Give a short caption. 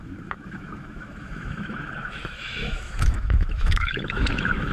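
Scuba regulator breathing heard underwater.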